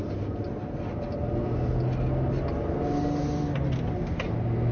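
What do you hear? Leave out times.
Van engine and road noise heard from inside the cabin.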